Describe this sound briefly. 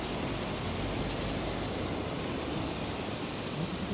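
Steady rushing wind noise on the microphone over the rumble of a long container freight train running past.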